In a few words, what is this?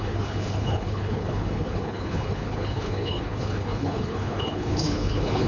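station ambience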